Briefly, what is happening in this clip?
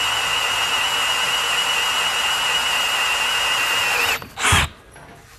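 DeWalt cordless drill boring a 3/8-inch spade bit into softwood.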